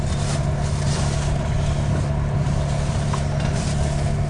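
Steady low hum of a running motor, even in level throughout, over a faint background hiss.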